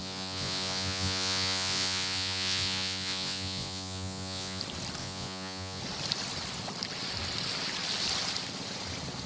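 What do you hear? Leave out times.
Small waves lapping and washing on a pebble-and-sand beach.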